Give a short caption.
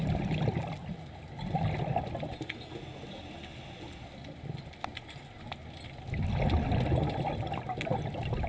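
Scuba diver's breathing heard underwater through a camera housing.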